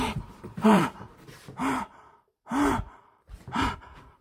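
A man gasping out loud, about six breathy, voiced gasps spaced roughly a second apart, each with a short falling pitch.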